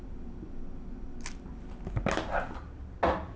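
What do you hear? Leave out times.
Light, scattered taps and scrapes of a spoon in a wooden bowl as sugar is weighed out on a kitchen scale.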